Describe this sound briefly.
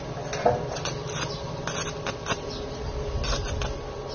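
Stick (arc) welding on steel channel: the arc crackling and sizzling in short, irregular spurts with brief gaps between.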